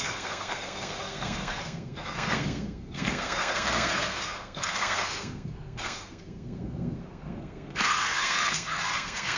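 Electric wheel drive motors of a two-wheeled self-balancing robot whirring in a series of separate bursts, each up to a couple of seconds long, as the wheels drive back and forth to swing the robot upright and hold its balance. The loudest burst comes about eight seconds in.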